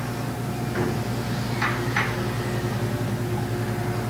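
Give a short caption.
Steady low engine drone of passing vessels.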